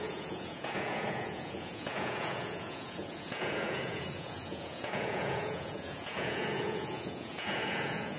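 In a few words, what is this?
forging hammer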